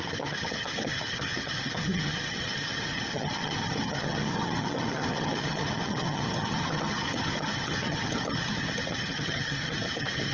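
A utensil stirring water, glue and glitter in a small glass jar, making soft, irregular clicks and scrapes against the glass, over a faint steady hum.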